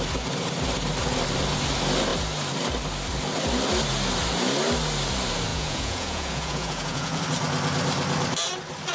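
1972 Volkswagen Super Beetle's air-cooled flat-four engine running again after a restart on fresh gasoline. Its pitch rises and falls through the middle as it is revved, and it drops back near the end. It idles pretty weak, still short of a tune-up.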